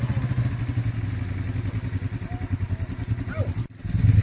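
Quad bike (ATV) engine running steadily at low speed, a rapidly pulsing hum. It drops out for a moment near the end, then comes back louder.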